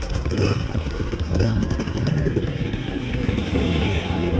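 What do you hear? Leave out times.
Dirt bike engines running close by.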